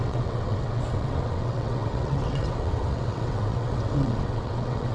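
Steady whir of an overhead exhaust ventilation fan, a low hum under an even rushing noise.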